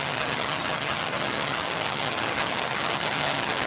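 Steady, even hiss of background noise, unchanging throughout.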